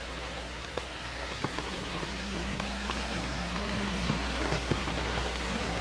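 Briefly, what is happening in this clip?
Steady hiss with scattered crackles and clicks over a low, even hum: the background noise of an old film or tape soundtrack with no programme sound on it.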